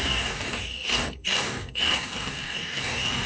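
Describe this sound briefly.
Wrenches working on the Jeep Wrangler JL's 18 mm upper control arm bolts: ratchet clicking and metal-on-metal clatter.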